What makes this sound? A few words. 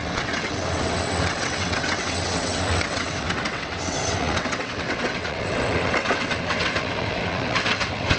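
train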